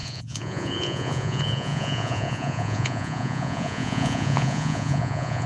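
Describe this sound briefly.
Outdoor ambience: a steady high insect drone with short bird chirps now and then, and a few faint clicks of paper being folded.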